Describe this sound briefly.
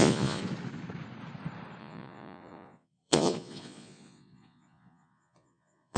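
Ajanta Blockbuster sky-shot firework cake firing its shots one after another.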